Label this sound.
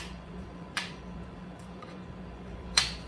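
BB gun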